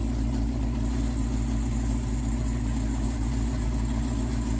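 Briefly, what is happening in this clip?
A car engine running at a steady idle.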